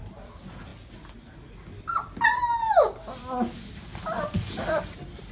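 27-day-old Entlebucher puppies whimpering. About two seconds in comes a short yip, then one long whine that falls in pitch, followed by several shorter, squeaky whimpers.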